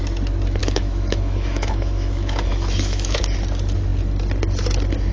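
Handling noise: scattered light clicks and rustles of a plastic toy blaster and the phone being handled close to the microphone, over a steady low hum.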